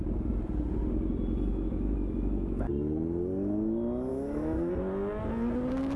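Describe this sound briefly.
Sport motorcycle engine heard from the rider's seat, running steadily in traffic.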